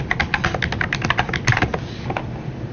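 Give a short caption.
Computer keyboard typing.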